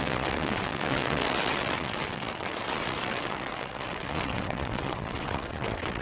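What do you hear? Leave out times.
Wind rushing and buffeting over the microphone aboard a motorboat running at speed, with the rush of the hull through the water underneath, steady and loud throughout.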